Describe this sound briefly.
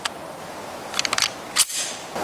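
A few sharp metallic clicks as the Taurus PT909 9mm pistol is loaded.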